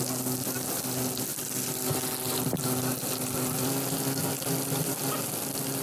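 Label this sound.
frying food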